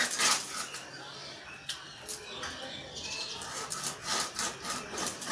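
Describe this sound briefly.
Knife blade scraping scales off a whole fish in runs of quick, rasping strokes, with a couple of short pauses between runs.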